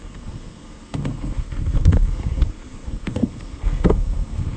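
Computer keyboard being typed on: irregular key clicks, with low thuds underneath.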